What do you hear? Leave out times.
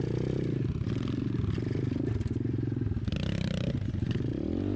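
Apollo RFZ 125cc pit bike's single-cylinder four-stroke engine running at low revs, its note rising and falling as the throttle is worked on and off. Scattered knocks and rattles from the bike jolting over rough ground.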